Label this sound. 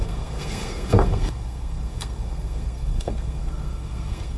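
cordless drill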